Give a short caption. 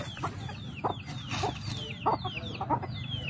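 Chickens foraging.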